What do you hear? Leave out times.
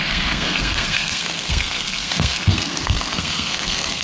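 Minced-meat kebabs sizzling in a cast iron pan.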